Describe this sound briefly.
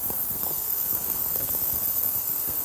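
Conveyor washing machine for steel spatulas running with a steady high hiss.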